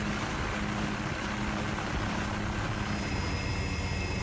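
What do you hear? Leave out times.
Steady engine drone of an aircraft heard from on board, with a constant low hum and a thin high whine.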